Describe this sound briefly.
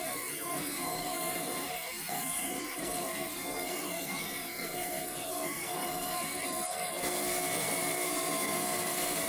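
A camshaft grinder running steadily with coolant, its wheel finish-grinding a main bearing journal of a Viper V10 camshaft. A steady machine hum.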